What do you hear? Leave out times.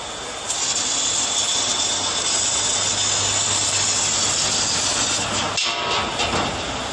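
A 1500 W fiber laser cutting machine cutting a mild steel plate: a steady hiss of cutting gas and sparks at the nozzle, with a low hum.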